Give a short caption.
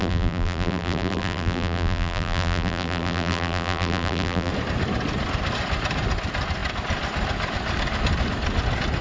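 Yanmar single-cylinder horizontal diesel engine of a two-wheel hand tractor running steadily under load while it plows a flooded paddy, with a fast, even chug.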